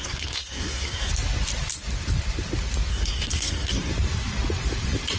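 Handling noise close to the microphone: fingers rubbing and tapping, with a plastic lip-colour tube, giving a steady low rumble and a dozen or so scattered sharp clicks.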